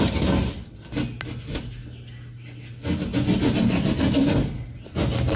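Gypsum-board ceiling being cut by hand with a small saw, in quick rasping back-and-forth strokes that widen a round downlight hole so the new light fits. The strokes stop for nearly two seconds about a second in, then start again.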